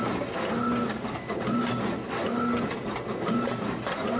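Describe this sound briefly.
Suzumo CSS-MSA nigiri rice-ball sushi machine running in continuous production.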